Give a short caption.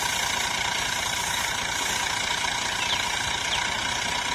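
Massey Ferguson 240 tractor's three-cylinder diesel running steadily while driving a chaff cutter through a shaft, with the cutter's mechanism turning.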